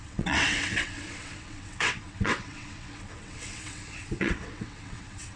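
About five sharp plastic knocks and clicks, with a short scrape after the first: a plastic dough scraper striking and scraping around a plastic mixing bowl as the dough is worked loose and turned out.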